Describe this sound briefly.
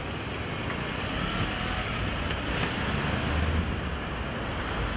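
Continuous noise of heavy ocean surf breaking on rocks, rising and falling as the sets come in, with wind buffeting the microphone.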